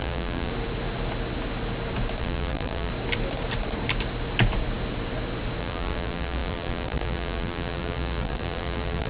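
Scattered clicks of a computer keyboard and mouse, about ten in all, bunched in the middle and again near the end, over a steady low hum and hiss.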